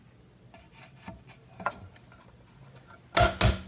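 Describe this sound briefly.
Scraping and clattering on a clay-coated potter's wheel head as it is cleared with a tool.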